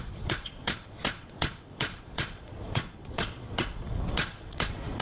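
Hand hammer striking a red-hot steel railroad spike on a block anvil: about a dozen sharp, ringing blows in a steady rhythm of roughly two and a half a second, stopping shortly before the end. The blows bend the spike's hot end down over the anvil's edge.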